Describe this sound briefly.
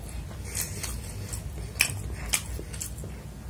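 Close-up chewing and biting while eating chicken fried rice and chili chicken by hand: irregular sharp wet mouth clicks and smacks over a faint steady low hum.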